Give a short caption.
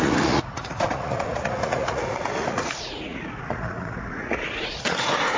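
Skateboard wheels rolling loudly over rough pavement. After a cut, the rolling is quieter with a few light clicks.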